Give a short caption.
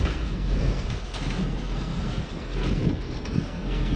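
Wind rushing over the microphone on a moving chairlift, a steady low rumble with faint clicks scattered through it.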